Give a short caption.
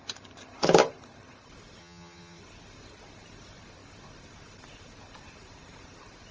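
Plastic bubble wrap crinkling and tearing as it is slit with a utility knife and pulled off a stack of circuit boards.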